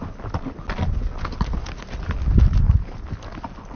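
Hooves of a ridden mule walking down a dirt mountain trail, an irregular run of clops and knocks, with a louder low rumble around two and a half seconds in.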